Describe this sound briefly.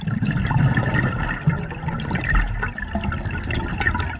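Scuba diver breathing underwater through an open-circuit regulator.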